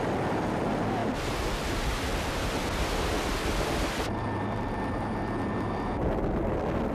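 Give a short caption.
Helicopter rotor wash buffeting the microphone with a loud, steady rush of wind noise.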